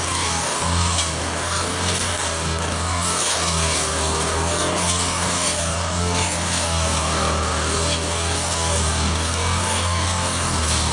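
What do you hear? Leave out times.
Ogawa two-stroke brush cutter running at high revs, its pitch wavering up and down as the blade cuts through thick grass and brush.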